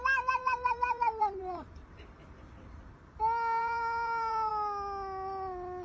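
Domestic cat giving two long, drawn-out meows. The first lasts nearly two seconds, wavers in pitch and falls away at its end. After a short pause, a second, steadier call starts about three and a half seconds in and slowly drops in pitch.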